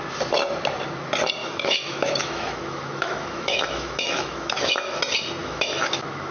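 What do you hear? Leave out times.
A steel spoon scraping and clinking against a steel pan and a steel mixer-grinder jar as cooked tomato and onion are scooped into the jar.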